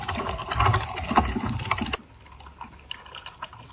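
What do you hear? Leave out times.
Hand-cranked meat grinder mincing raw meat, with the handling of the wet meat: a run of irregular small clicks and squishes in several short stretches.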